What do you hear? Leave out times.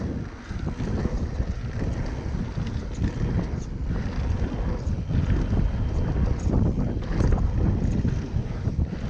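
Wind buffeting the rider-mounted camera microphone while a mountain bike rolls fast over a dirt trail, a steady low rumble from the tyres and ground, with scattered short knocks and rattles as the bike hits bumps.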